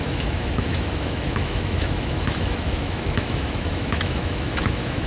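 A basketball bouncing on an outdoor hard court: sharp impacts at a fairly even pace, a little under one a second, over a steady low background rumble.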